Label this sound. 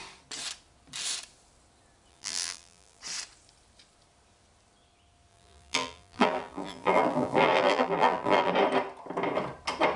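polishing motor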